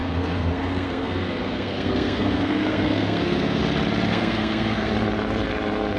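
Semi truck's diesel engine running under heavy load at full throttle as it drags a weight-transfer sled down the pull track, a loud, steady drone.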